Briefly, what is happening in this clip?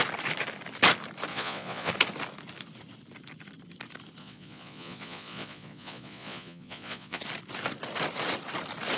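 Tent nylon floor rustling under a hand.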